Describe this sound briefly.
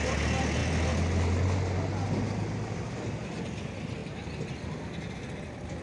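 Roadside traffic noise: vehicle engines running and passing, with indistinct voices.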